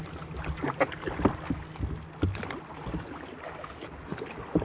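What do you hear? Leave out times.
Water splashing and lapping irregularly against the wooden hull of a currach as it is rowed through a light sea.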